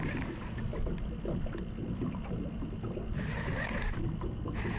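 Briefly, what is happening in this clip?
Wind buffeting the microphone over water lapping against a small boat.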